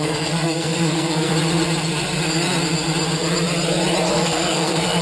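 Electric motors and propellers of a MultiWii quadcopter running as it hovers, giving a steady buzzing hum with a whooshing sweep in tone about two-thirds of the way in as it drifts.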